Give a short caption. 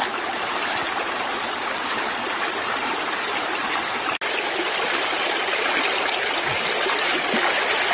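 Shallow river water rushing steadily over stones, with occasional small splashes as feet and hands move through the water.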